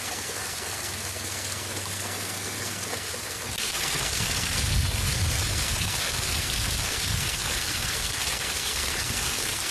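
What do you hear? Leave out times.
Garden pond water feature running, a steady trickling and splashing of water.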